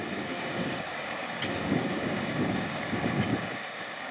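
John Deere 8245R tractor running with a Claas triple disc mower mowing alfalfa: a steady, even running sound of engine and cutting discs.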